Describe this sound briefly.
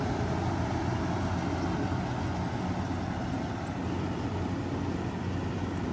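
Crawler rice combine harvester running steadily as it cuts paddy: its engine and machinery make a continuous drone with a steady low hum.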